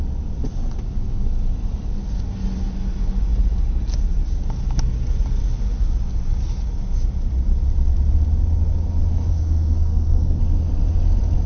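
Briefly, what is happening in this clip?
Car interior road noise while driving at highway speed: a steady low rumble of engine and tyres.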